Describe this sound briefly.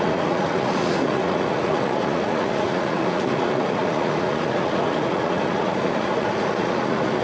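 Motor boat engine running at a steady speed, a continuous even drone with rushing noise underneath and a few faint clicks.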